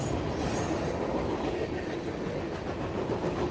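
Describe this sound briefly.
Norfolk Southern freight train's diesel locomotive blowing its horn as it approaches.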